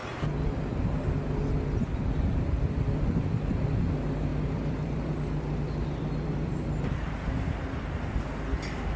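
An engine running steadily with a low, even hum, coming in suddenly about half a second in.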